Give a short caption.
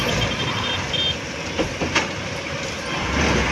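Truck engine and road noise heard from inside the cab of a moving trailer truck.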